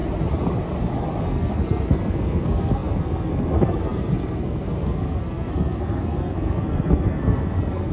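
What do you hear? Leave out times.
Jet airliner engines.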